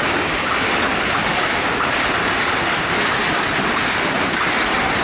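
Steady rain: an even hiss with scattered light taps, a little louder near the end.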